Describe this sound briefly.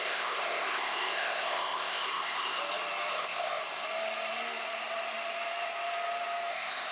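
Model railway train running on the track: a steady whirring of its small electric motor and wheels on the rails, the pitch wavering slightly.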